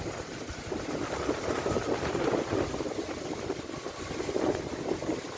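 1978 Cadillac Eldorado's V8 engine idling while parked, with wind buffeting the microphone.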